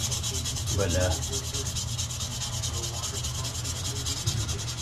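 Hand-sanding a knife with sandpaper: quick, even back-and-forth scratching strokes, several a second, going on steadily.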